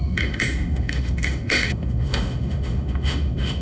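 Small clicks and scrapes of a screwdriver working terminal screws on a plastic wall switch and lamp holder while copper wires are handled. The loudest click comes just before two seconds in.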